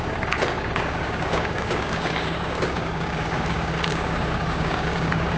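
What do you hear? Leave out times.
Pickup truck engine running as it slowly tows a flatbed trailer across gravel, with the tires crunching and scattered sharp cracks and knocks from the trailer and its wooden crate.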